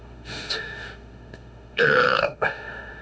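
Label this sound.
burp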